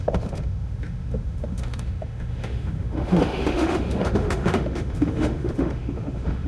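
Hand tools and small drone parts clicking and clattering on a silicone work mat, busiest from about three to five and a half seconds in, over a steady low hum.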